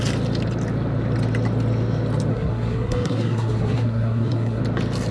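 Steady low hum of a car idling, heard inside the cabin, with a few faint clicks and rustles from eating.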